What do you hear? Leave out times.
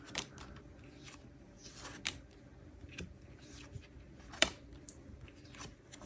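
Paper message cards being handled and flipped on a loose pile of cards.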